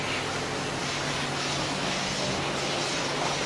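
FEMCO HL-35 slant-bed CNC lathe running: a steady mechanical hiss and hum, with a low hum growing stronger about half a second in.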